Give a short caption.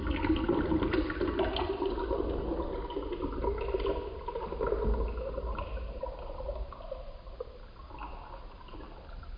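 Water poured in a thin stream into a tall glass tumbler, splashing and gurgling, slowed down; the pitch of the filling glass climbs slowly as the water level rises.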